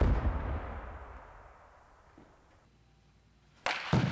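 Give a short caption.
Two swings off a batting tee.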